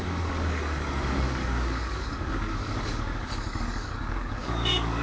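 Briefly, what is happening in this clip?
Superbike engine running as it is ridden away, the revs repeatedly rising and falling with throttle and gear changes.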